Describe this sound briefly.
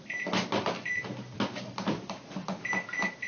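LG microwave oven keypad beeping as its buttons are pressed: about seven short beeps, some in quick succession, mixed with light clicks and knocks.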